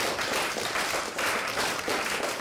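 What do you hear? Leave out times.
Audience applauding a speaker who has just finished a talk.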